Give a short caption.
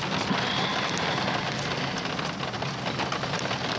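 Steady patter of rain falling on wet snow and ice.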